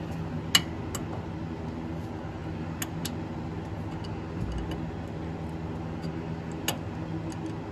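An adjustable wrench clicking against a plug in a 1972 John Deere 110 garden tractor's transaxle housing: a few sharp metal clicks at uneven intervals, the loudest about half a second in, over a steady low hum.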